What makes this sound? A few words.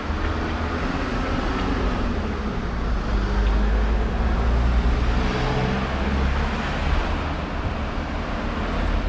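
car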